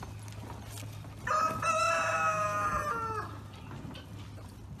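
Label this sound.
rooster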